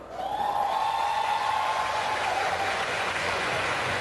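Audience applauding, starting about a third of a second in and holding steady, with one long held high cheer from the crowd over the first three seconds.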